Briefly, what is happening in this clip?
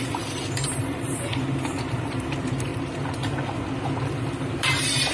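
A spatula stirring chicken curry with potatoes in a stainless steel pan over a steady simmer, with a few sharp clacks of the spatula against the pan.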